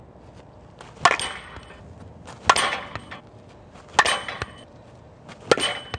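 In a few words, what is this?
softball bat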